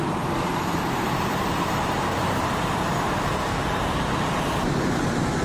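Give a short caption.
Heavy tractor diesel engines working under load as Claas Xerion 5000 tractors push and compact maize silage on the clamp with push blades.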